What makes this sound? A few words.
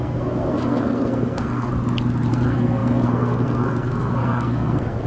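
motor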